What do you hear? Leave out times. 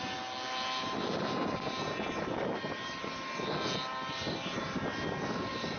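Electric motor and propeller of a 59-inch model biplane whining in flight, the pitch shifting as the throttle changes through the manoeuvres.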